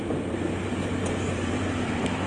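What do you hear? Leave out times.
JNR Class DE10 diesel-hydraulic locomotive's V12 diesel engine working as it hauls a train of coaches past, with the wheels clattering over rail joints.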